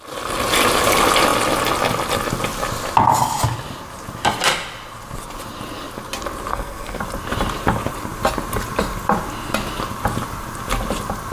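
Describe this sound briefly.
Ground masala paste being mixed into a pot of part-cooked vegetables with a spoon, the spoon scraping and clinking against the pot in scattered irregular strokes.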